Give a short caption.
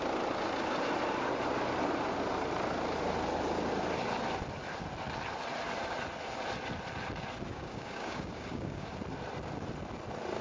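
Eurocopter EC135 twin-turbine rescue helicopter hovering low and setting down on its landing pad.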